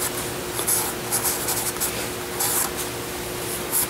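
Graphite pencil sketching on drawing paper: short scratchy strokes that come and go, the sharpest one near the end.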